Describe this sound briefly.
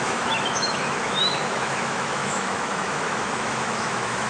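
Honey bees from an opened hive buzzing steadily, with a few short high chirps over the buzz.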